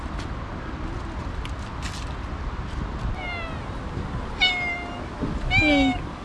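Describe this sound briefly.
A cat meowing.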